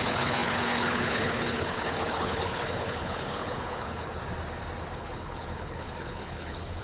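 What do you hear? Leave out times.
Scania R 560's 15.6-litre V8 diesel idling steadily.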